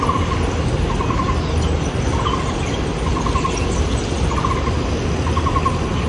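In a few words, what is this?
bird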